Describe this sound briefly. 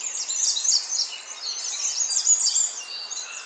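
Small songbirds chirping and trilling over and over, faint.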